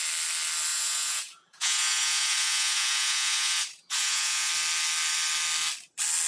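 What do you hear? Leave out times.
Small battery-powered pressure washer pump whining steadily as it sprays water against the fins of an aluminium air-conditioner evaporator core, with a hiss of spray.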